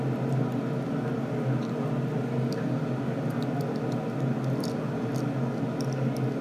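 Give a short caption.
Small plastic toy car and its plastic pieces being handled: scattered faint clicks and rustles.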